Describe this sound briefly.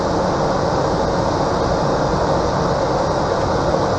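Cessna 208 Caravan's PT6A turboprop engine and propeller running steadily with rushing wind during the final approach and landing.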